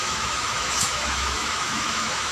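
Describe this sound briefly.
Steady hum and hiss of a running electric fan.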